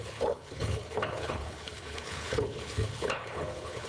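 A spatula stirring chopped vegetables frying in oil in an aluminium pot, scraping and tapping against the metal every second or so over a steady sizzle.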